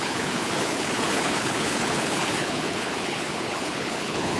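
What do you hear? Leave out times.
Heavy ocean surf breaking and churning over a rocky shore: a steady rush of white water with no single wave standing out.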